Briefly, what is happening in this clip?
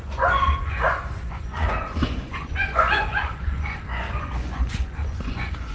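Dogs yipping and whining, many short high calls overlapping in quick irregular succession.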